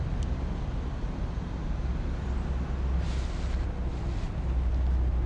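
Steady low rumble of outdoor background noise, with a few faint light taps in the second half.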